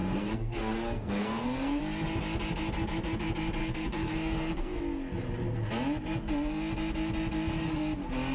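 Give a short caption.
BMW 525i E34 straight-six engine heard from inside the cabin, revving hard through a slalom.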